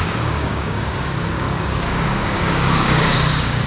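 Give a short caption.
Street traffic: a steady low engine rumble.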